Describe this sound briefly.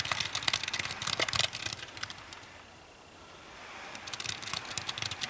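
Wet concrete mix sliding and pouring out of a tipped plastic bucket into a post hole: a gritty hiss packed with small clicks of gravel.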